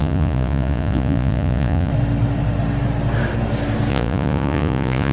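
Steady hum of an air conditioner running, a low drone with a steady higher tone over it, and a few faint taps.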